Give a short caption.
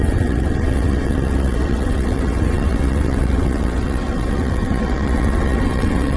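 Steady, loud engine and rotor noise of a helicopter, heard from on board the aircraft.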